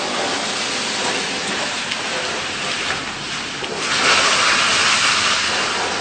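A steady hiss of outdoor noise that swells louder for about two seconds, around four and a half seconds in.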